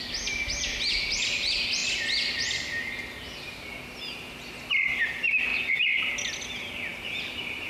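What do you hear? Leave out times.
Small birds chirping.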